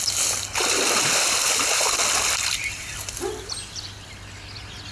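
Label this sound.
fish splashing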